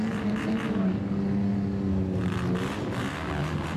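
Straight-piped exhaust of a lowered kaido-racer-style old Japanese car moving at low speed, its engine note held fairly steady with slight rises and falls. A harsher, noisier rasp comes in about halfway.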